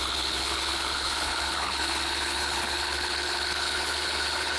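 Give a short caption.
Hamilton Beach Bebe baby food maker's electric motor spinning its slicing blade.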